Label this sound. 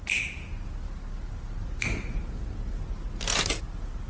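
clicks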